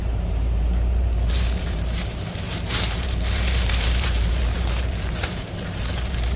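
Rustling and crinkling of a fabric pop-up cat tunnel as a cat rolls and squirms inside it, louder from about one and a half seconds in.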